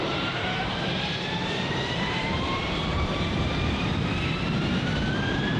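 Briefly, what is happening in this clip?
Spirit Airlines Airbus A321-231's twin IAE V2500 turbofans spooling up for departure.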